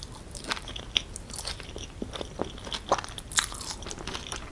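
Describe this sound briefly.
Close-miked chewing of sauce-covered loaded fries with grilled onions, full of sharp, irregular wet mouth clicks and smacks.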